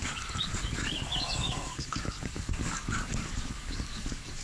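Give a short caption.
Irregular low thuds and knocks from a cow moving and grazing right beside the phone, its hooves on the ground.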